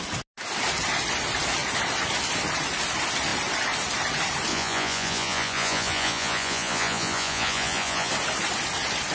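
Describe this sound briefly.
Hailstorm: hail and heavy rain pelting down in a steady, dense hiss.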